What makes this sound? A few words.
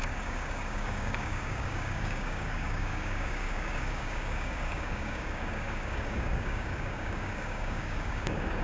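car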